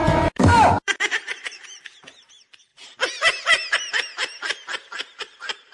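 A loud sustained sound with many pitches cuts off about half a second in. It is followed by a long run of quick, high-pitched giggling laughs, about three or four a second.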